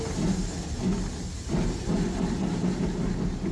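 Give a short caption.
BR Standard Class 2MT 2-6-0 steam locomotive 78022 working hard up a gradient: chuffing exhaust beats with steam hiss that come in uneven surges as the driving wheels slip.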